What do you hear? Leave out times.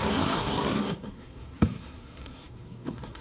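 A craft knife drawn through vegetable-tanned leather along a steel ruler, making long scraping cuts.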